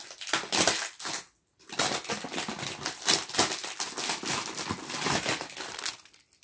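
Packaging crinkling and tearing in irregular bursts as a perfume box is unwrapped by hand, with brief pauses about one and a half seconds in and near the end.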